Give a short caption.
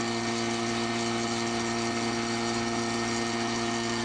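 Heat gun blowing steadily.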